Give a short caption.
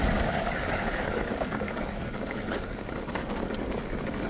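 A vehicle engine running steadily while under way.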